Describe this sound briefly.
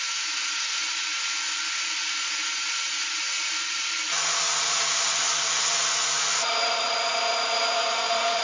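Table saw running steadily with a crosscut sled, its tone shifting abruptly a few times.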